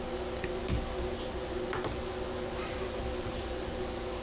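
Computer mouse clicking: one click about a second in, then a quick pair about two seconds in, over a faint steady hum.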